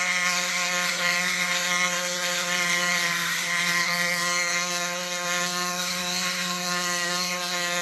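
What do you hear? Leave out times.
Cox .049 two-stroke glow engine on a control-line model plane running steadily.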